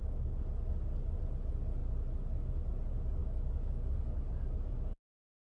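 Steady low drone of a semi truck's engine and tyres heard from inside the cab while driving, cutting out to silence for about a second near the end.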